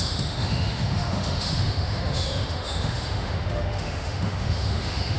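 Basketball game in a gym: sneakers squeaking on the court over and over, with a ball bouncing and voices behind.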